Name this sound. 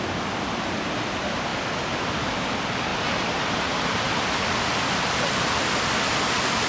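rain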